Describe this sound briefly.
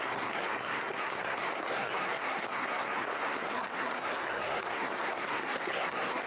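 Sustained audience applause, a dense, steady clatter of many hands clapping.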